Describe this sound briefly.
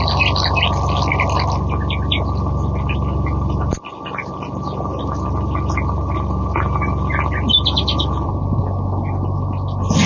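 Birds chirping over a steady outdoor background.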